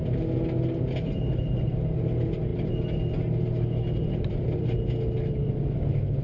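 Subaru rally car's flat-four engine running hard at speed on a gravel stage, heard from inside the cabin, with two runs playing together, one in each channel. Occasional sharp ticks of gravel striking the car.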